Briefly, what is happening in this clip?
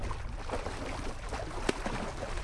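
A big blue catfish splashing at the surface beside a boat as it is played to the net, with water sloshing against the hull. The splashes come irregularly.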